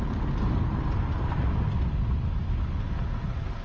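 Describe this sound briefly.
Car driving slowly along a rough gravel track.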